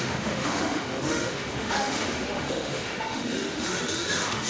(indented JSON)
{
  "title": "SBG, Mas Reig - Granja de cerdos",
  "date": "2011-08-09 20:00:00",
  "description": "Ambiente en el interior de la granja.",
  "latitude": "41.99",
  "longitude": "2.16",
  "altitude": "833",
  "timezone": "Europe/Madrid"
}